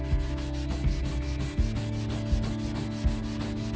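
Nonwoven abrasive pad rubbed by hand along a sandblasted metal boat-hatch frame, steady scratching strokes about one every three-quarters of a second. The rough blasted surface is being smoothed.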